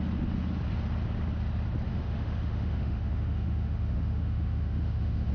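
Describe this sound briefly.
Harley-Davidson V-twin motorcycle engine under way, with wind rushing past.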